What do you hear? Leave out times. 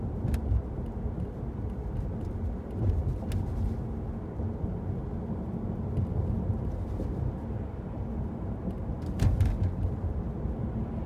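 Car interior noise while driving: a steady low rumble of engine and tyres on the road, heard from inside the footwell. A few short knocks cut through.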